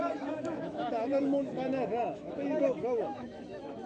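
Crowd chatter: several men's voices talking over one another, none standing out.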